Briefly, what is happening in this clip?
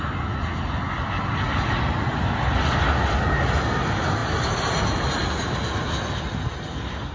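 Twin-engine jet airliner on final approach with landing gear down, passing low.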